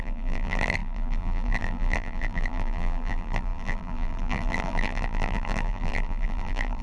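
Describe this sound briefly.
Wind buffeting the microphone and tyres running over rough ground at speed on a mountain-bike descent, a steady rumbling rush.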